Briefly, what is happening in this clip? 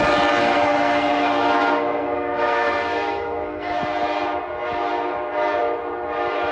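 A departing Hartford Line train rumbles away with wheel clacks that fade.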